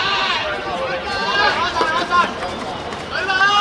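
Several young voices shouting and calling out across a football pitch in short, high, overlapping bursts.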